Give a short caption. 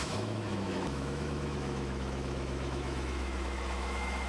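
Cammed C5 Corvette V8 idling.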